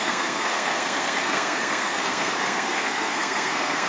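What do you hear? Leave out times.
The Lotrișor waterfall pouring down steep rock slabs into a pool, a steady, unbroken rush of water.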